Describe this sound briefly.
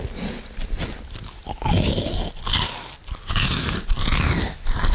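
Close-up crunching and chewing of a Loacker wafer biscuit, crisp bite after bite.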